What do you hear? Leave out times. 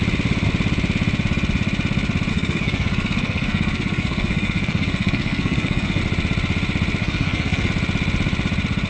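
1956 Moto Guzzi Falcone's single-cylinder engine running steadily while riding.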